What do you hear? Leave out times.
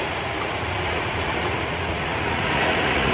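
Boeing 737 airliner's jet engines on the landing roll just after touchdown.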